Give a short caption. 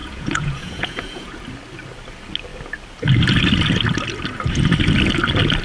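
Scuba diver breathing through a regulator underwater.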